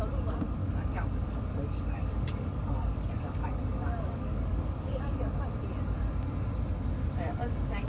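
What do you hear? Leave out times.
Steady low rumble of a bus's engine and tyres heard from inside the cabin as it drives, with faint voices of people talking in the background.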